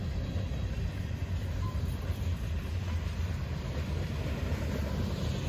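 Freight train of covered hopper and tank cars rolling past, its steel wheels running on the rails with a steady noise.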